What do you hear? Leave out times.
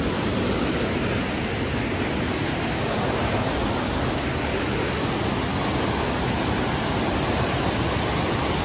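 Waterfall cascading over rocks and boulders: a steady, unbroken rush of falling water.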